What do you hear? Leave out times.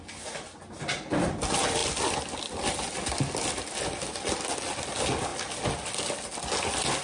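Plastic packaging crinkling and rustling as an item is unwrapped by hand, with irregular sharp crackles.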